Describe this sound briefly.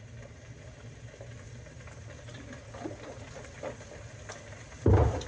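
Low steady hum with a few faint small sounds while a man drinks from a plastic jug.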